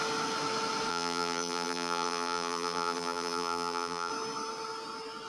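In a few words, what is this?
heat tool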